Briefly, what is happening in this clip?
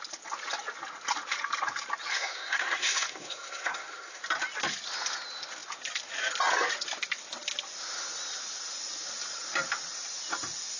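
Scattered knocks and clinks of cooking work.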